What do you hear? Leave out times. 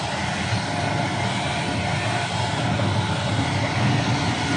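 Two-roll rubber mixing mill running, giving a steady, even mechanical drone from its drive.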